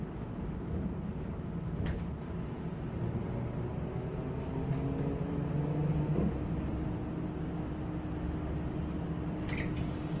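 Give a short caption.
Electric trolleybus heard from inside while moving: steady rumble of the running gear and road.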